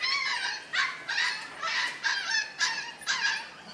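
Dogs barking: a quick run of about eight high-pitched yapping barks, roughly two a second.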